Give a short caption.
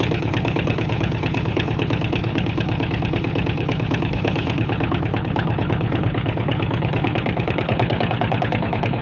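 The boat's deck-mounted engine, turning the propeller shaft through V-belts, running steadily under way with a fast, even beat.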